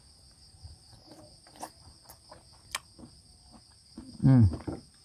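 Crickets chirring steadily in a high-pitched drone. A few sharp clicks come in the middle, and a short voice sound comes near the end.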